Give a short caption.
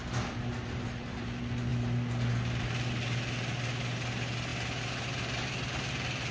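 Thunder rumbling and rolling.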